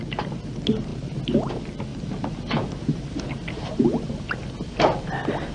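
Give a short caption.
A pot of thick varnish bubbling slowly.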